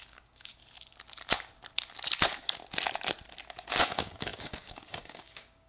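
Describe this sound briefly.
Wrapper of a Topps Prime football trading-card pack crinkling and tearing as it is opened by hand, with a few sharp crackles.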